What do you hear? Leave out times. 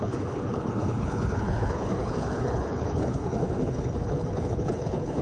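Miniature ride-on railroad train rolling along the track.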